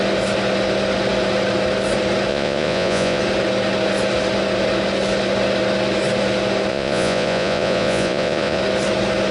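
Steady low hum and hiss of a quiet room, with faint light scratches of a pencil drawing short strokes on paper about once a second.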